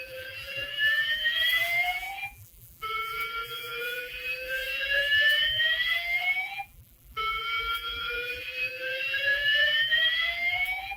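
Simplex TrueAlert fire alarm speaker strobe sounding a slow whoop evacuation tone: three slow upward pitch sweeps, each lasting nearly four seconds, with a short break between them.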